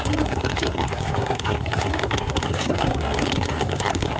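A loud, steady low rumble like a motor running, with a rough crackle over it.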